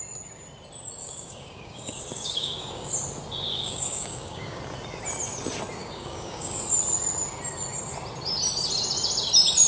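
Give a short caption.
Birdsong: several small birds chirping and trilling.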